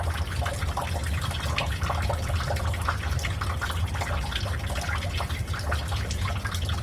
Rue Dinetard, Toulouse, France - after the rain
water, noise, water droplet, water droplet falling from the roof
France métropolitaine, France, 1 November 2021